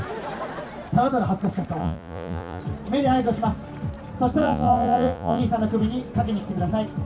performer entertaining visitors, showing juggling tricks. recorded behind his speaker so his voice is muffled and remote in contrast to the crisp voices of the crowd.
30 March, 18:27